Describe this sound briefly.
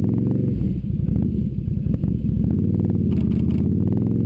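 Quad bike (ATV) engine running close by, its pitch dipping and rising as the throttle is worked.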